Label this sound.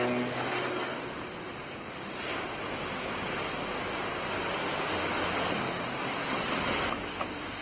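ship horn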